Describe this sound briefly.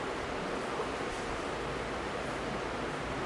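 Steady, even hiss with no other clear event: room tone and recording noise.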